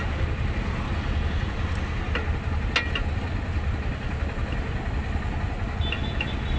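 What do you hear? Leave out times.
Spanner on the bolts of a steel dashboard frame, giving a few sharp metallic clicks.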